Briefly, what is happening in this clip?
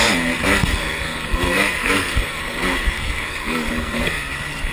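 Two-stroke enduro motorcycle engine, a 300cc trail bike, revving up and down again and again as it is ridden along a trail, heard from on the bike.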